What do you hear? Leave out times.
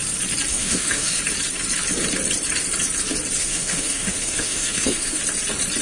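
Vegetable curry with cauliflower simmering in a wok: a faint, steady bubbling hiss with a few soft ticks.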